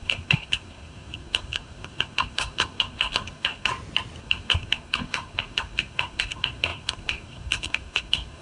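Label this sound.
water bottle nozzle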